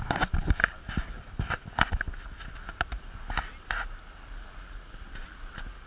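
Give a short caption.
Wind rumbling on an action camera's microphone.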